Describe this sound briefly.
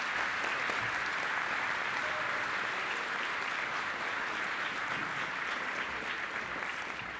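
Audience applauding.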